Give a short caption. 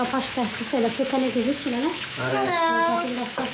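Floured fish pieces sizzling steadily as they fry in oil in a pan on a gas burner. A pitched sound that wavers up and down, like voices, runs over the sizzle.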